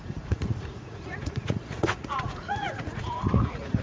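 Soccer balls being struck on an artificial-turf pitch: scattered short thuds, with one sharp, loud strike about two seconds in. Players' voices call out faintly in the background.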